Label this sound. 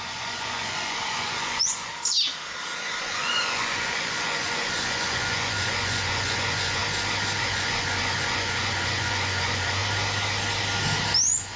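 hair dryer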